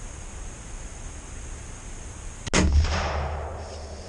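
A single rifle shot, about two and a half seconds in: one sharp crack followed by an echo that dies away over about a second.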